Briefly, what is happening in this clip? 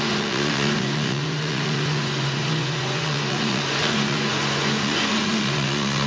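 Antique tractor engine running flat out at a steady pitch under heavy load, dragging a weight-transfer pulling sled along a dirt track.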